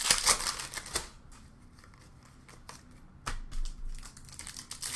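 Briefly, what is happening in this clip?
Hockey card pack wrappers crinkling and tearing as the packs are opened by hand.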